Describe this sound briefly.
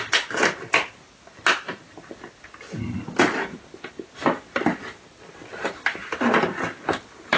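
A knife cutting and prying at the plastic wrapping of a pack of sliced cheese, making irregular clicks and crinkles of the plastic.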